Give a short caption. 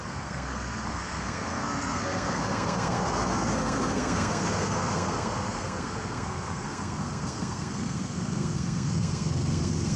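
A passing vehicle.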